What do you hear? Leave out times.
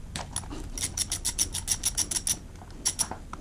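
Ratchet socket wrench clicking in several quick runs as it turns the bolts of a motorcycle's front sprocket cover, with a few single metal knocks between the runs.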